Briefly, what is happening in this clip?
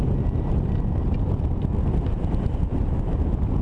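Steady wind buffeting the camera microphone on a hang glider in flight, a dense low rushing noise.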